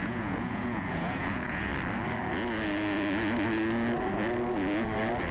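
Motocross bike engine heard up close from the bike itself, racing hard with its pitch rising and falling constantly as the rider works the throttle and gears.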